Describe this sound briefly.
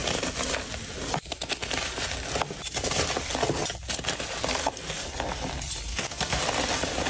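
Blocks of dyed gym chalk crunching and crumbling as hands squeeze them in a bowl of loose chalk powder, played back at double speed. A dense crackle of breaking chalk comes in repeated squeezes.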